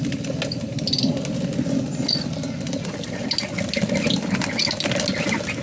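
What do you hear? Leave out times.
Hand-turned stone mill grinding grain.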